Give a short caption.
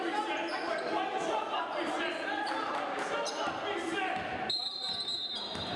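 Basketball dribbled on a hardwood gym floor amid continuous chatter and shouts from the crowd and players.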